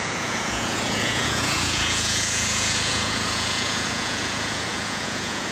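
Floodwater rushing steadily, with a motor vehicle passing close by: an engine hum and a swell that grows louder about a second in, peaks around two seconds and fades.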